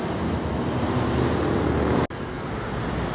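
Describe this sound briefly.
Road traffic: cars driving past on a busy city road, a steady rumble of engines and tyres.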